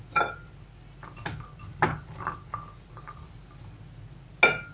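Scattered light clicks and taps of small, hard pea eggplants being picked over by hand in a ceramic bowl, a few leaving a brief ringing tone from the bowl. The loudest click comes near the end.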